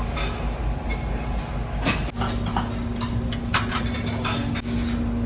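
Car-ferry dining-room ambience: a steady low drone of the ship with scattered light clicks and clinks, and a steady hum that comes in about two seconds in.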